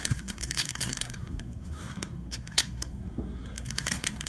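Foil wrapper of a hockey trading-card pack crinkling and tearing as it is ripped open by hand, in a string of short, sharp crackles.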